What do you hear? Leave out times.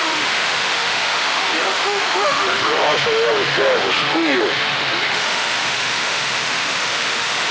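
CB radio receiving long-distance skip signals. A steady hiss of band static runs throughout.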